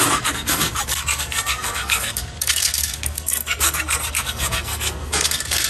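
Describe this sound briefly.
Hand blade scraping and shaving moulding flash off white plastic switch plates: a steady run of short, irregular rasping strokes, over a steady low hum.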